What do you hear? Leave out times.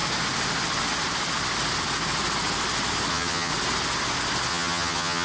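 Toyota air-jet weaving loom running: a loud, steady mechanical noise with a hiss and a thin high whine that never lets up.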